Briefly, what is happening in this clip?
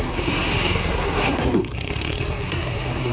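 Old front-loader tractor's engine running under load as the loader tries to lift a car chained to it.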